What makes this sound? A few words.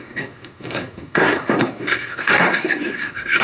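plywood parts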